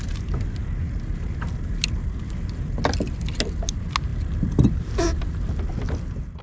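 Steady low wind rumble on the microphone, with scattered light clicks and knocks and a brief dropout near the end.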